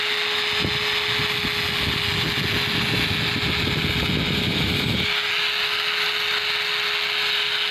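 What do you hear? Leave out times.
Electric angle grinder running with a steady whine.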